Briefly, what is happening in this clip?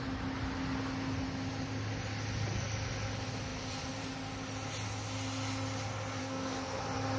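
Diesel engine of a yellow railway track-maintenance machine running steadily as it rolls past on the rails.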